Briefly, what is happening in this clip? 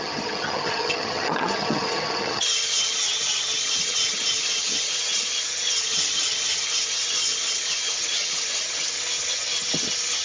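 A few sharp knocks.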